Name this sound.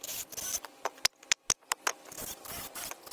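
cordless drill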